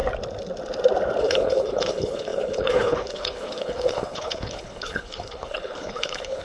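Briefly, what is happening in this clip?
Muffled water gurgling and sloshing, with scattered knocks.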